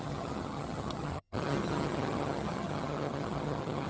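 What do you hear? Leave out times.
Small surf breaking and washing over shallow water, a steady rushing noise with wind buffeting the microphone.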